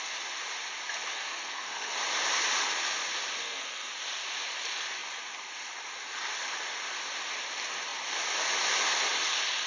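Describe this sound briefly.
Small waves washing up over coarse sand at the water's edge and draining back.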